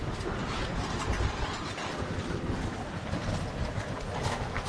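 Wind buffeting the microphone and road rumble while riding a bicycle, with a few light clicks near the end.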